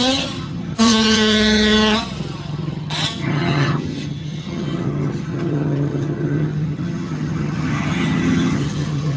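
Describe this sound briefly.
Small two-stroke Cobra youth dirt bike engines revving up and down over and over, the pitch rising and falling as the bikes accelerate and back off through the corners.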